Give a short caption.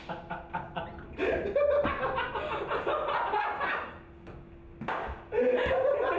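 People laughing loudly.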